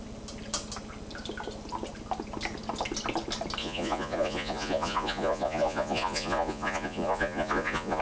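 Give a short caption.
Vegetable oil poured from a plastic gallon jug into a stainless steel pan with a wire fry basket.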